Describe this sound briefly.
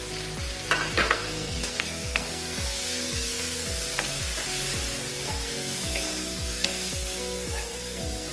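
Sliced carrot and bell peppers sizzling in hot oil in a frying pan, tipped in all at once and stirred with a wooden spoon that clicks and scrapes against the pan now and then.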